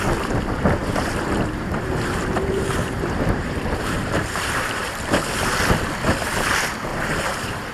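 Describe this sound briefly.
Wind buffeting the microphone while choppy waves slap and splash against a plastic Hobie pedal kayak's hull, with frequent irregular sharp slaps.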